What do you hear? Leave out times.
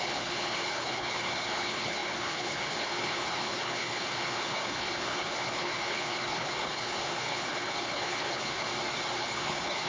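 Bench grinder running steadily, a constant motor whir with a few fixed tones over a hiss, as a small plastic curling-shoe slider is held to its wheel for shaping.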